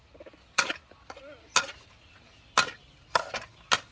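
Knife chopping food on a cutting board: six sharp chops, about a second apart, coming a little quicker near the end.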